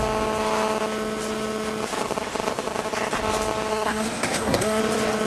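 A steady hum held at one pitch with overtones, broken briefly about one and a half seconds in and stopping near the end, over faint hoof falls of a horse walking in arena sand.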